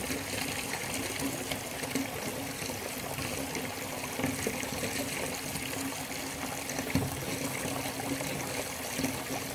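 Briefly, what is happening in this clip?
A steady stream of water pouring and splashing into water, beginning abruptly and running evenly without a break.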